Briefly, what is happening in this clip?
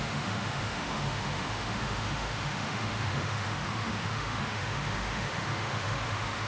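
Hot water gushing from a tap to fill a bathtub: a steady, unbroken rush of water.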